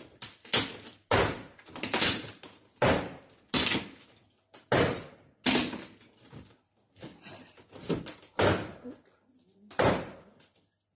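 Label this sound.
hammer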